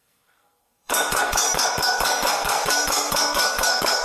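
Rapid fire from a 9mm pistol at steel plate targets, starting about a second in: about five sharp shots a second, each with a clanging ring from the struck steel.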